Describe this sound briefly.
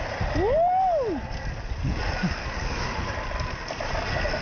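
KTM Freeride E-XC electric dirt bike being ridden on a dirt motocross track, heard from a helmet camera: steady wind and rolling noise with no combustion engine.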